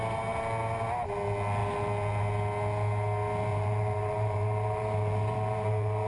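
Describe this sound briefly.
Suzuki sport bike engine running hard on track, heard onboard over steady wind rumble. Its pitch sags.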